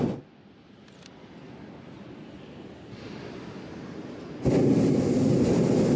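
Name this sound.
balloon burner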